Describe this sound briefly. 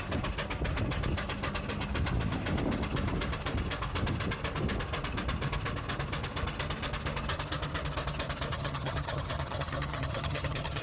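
Steam traction engine working under load as it tows a Scammell Junior Constructor ballast tractor, its engine beating at a fast, steady rate.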